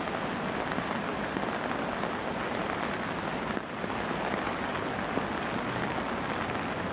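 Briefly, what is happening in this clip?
Heavy rain falling steadily on pavement and surrounding surfaces, an even hiss with scattered drip ticks.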